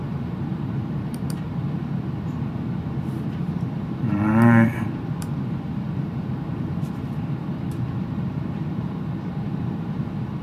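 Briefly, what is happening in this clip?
Steady low background hum.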